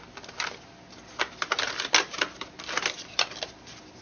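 Hands pulling red plastic shipping clips and packing foam off a laser printer's drum and developer unit: a quick run of sharp plastic clicks and rustles, thickest in the middle.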